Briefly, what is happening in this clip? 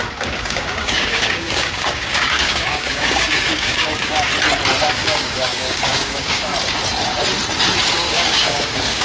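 A horse-drawn stagecoach passing close by on a dirt street: irregular hoof clops and the clatter of its wooden-spoked wheels and coach body.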